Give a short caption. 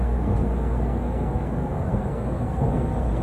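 Cabin noise inside an N700-series Shinkansen running at low speed as it comes into a station.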